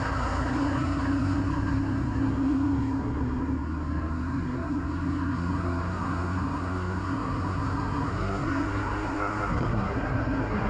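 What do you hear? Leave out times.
BMW R1150GS Adventure's boxer-twin engine running under the rider, its note sliding slowly up and down with the throttle.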